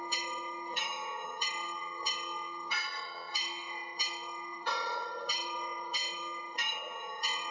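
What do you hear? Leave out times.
Church bells ringing continuously in quick, steady strokes: several bells of different pitch struck in an ever-changing pattern, each stroke ringing on into the next.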